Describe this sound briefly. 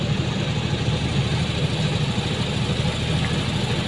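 A generator set running with a steady low engine hum.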